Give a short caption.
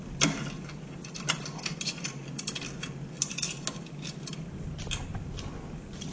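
Irregular light metallic clicks and taps as crash-bar clamp hardware is handled and a steel bolt is threaded in by hand.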